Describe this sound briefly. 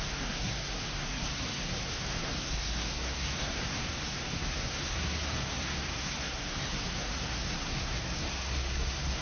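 Heavy rain falling steadily and pouring off the edge of a concrete overhang, a continuous hiss with a low rumble underneath.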